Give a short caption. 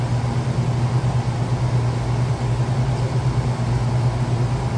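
Steady low hum of a portable air conditioner running, unchanging throughout.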